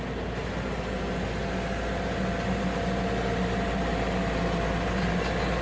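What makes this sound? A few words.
tractor engine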